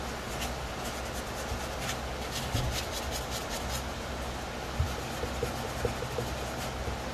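A fine sanding sponge rubbed by hand over a plastic helmet shell in quick back-and-forth strokes, a dry scratchy scuffing that keys the surface for primer. The strokes are thickest a couple of seconds in, over a steady low hum.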